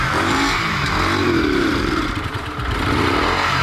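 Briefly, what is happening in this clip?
Honda Shadow VT125C's small air-cooled V-twin engine running, its revs rising and falling again and again. The owners suspect cracked intake manifolds letting in a vacuum leak.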